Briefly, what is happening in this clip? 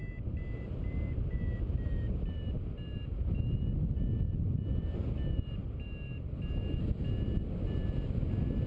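Paragliding variometer beeping rapidly over strong wind noise on the microphone. The pitch of the beeps drifts slowly up and down with the climb rate, the sign that the glider is climbing in lift.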